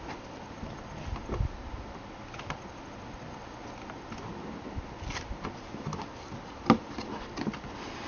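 Handling of a thick cardboard board book: a page being turned and a lift-the-flap tab being opened, with light taps, scrapes and rustles, and one sharper tap about six and a half seconds in.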